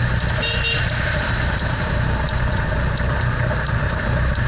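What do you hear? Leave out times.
Car running, heard from inside the cabin as a steady low rumble, with rain and faint regular ticking.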